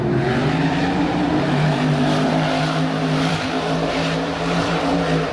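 A monster truck's engine running loudly as the truck drives and turns. Its pitch wavers at first, then holds steady.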